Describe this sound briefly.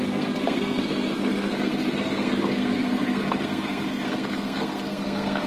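Aquarium filter running: a steady electric hum with water trickling and splashing into the tank.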